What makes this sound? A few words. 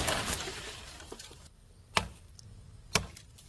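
wood chopping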